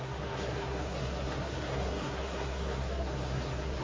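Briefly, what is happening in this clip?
Boeing 787-9's Rolls-Royce Trent 1000 engines at takeoff thrust as the airliner climbs away.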